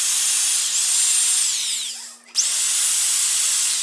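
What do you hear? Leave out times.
Corded electric drill boring small holes in wood.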